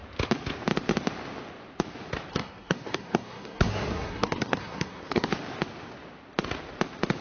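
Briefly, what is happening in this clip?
Aerial fireworks display: many shells bursting in quick succession, a dense run of bangs and pops.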